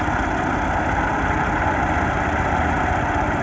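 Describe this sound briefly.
Tractor diesel engines running steadily under load, pulling a heavily loaded sugarcane trailer, the engine note drifting slowly up and down in pitch.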